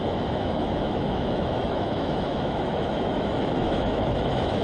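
Ocean surf breaking and washing over rocks, a steady rush of water.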